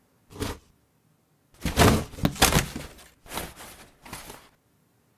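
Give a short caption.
Cardboard box being scratched and torn open from inside by a cat: two short scratches.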